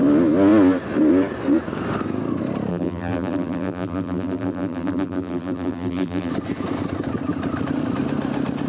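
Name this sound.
dirt bike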